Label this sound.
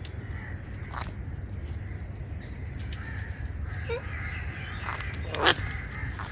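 parakeet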